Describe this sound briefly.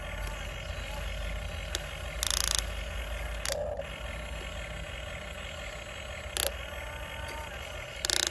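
Huina radio-controlled excavator working: its small electric motors and gearboxes whine and ratchet as the arm and bucket dig and dump soil. There are several short, sharp clacks over a low, steady rumble.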